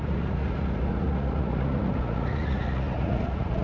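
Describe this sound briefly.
Go-kart engine running at speed with tyre noise as the kart laps the track, heard from on board the kart. The sound stays steady throughout.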